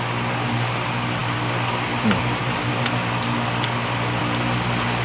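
Steady hum of an electric fan running, with a few faint clicks in the second half.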